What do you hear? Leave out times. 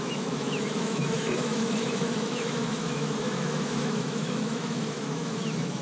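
Steady hum of many honey bees buzzing as they fly in and out of the entrance of a busy, active hive.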